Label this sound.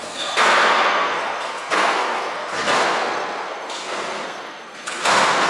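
squash ball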